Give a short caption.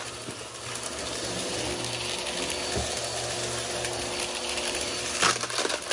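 Vacuum cleaner running steadily, with a few short clatters along the way.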